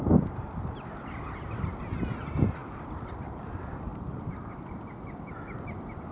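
Wind buffeting the microphone in gusts, loudest at the start and again about two and a half seconds in, with birds calling in the background: a wavering run of calls around one and a half seconds in and a quick series of short notes near the end.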